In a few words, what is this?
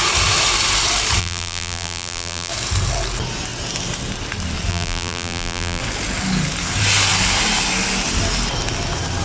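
frying food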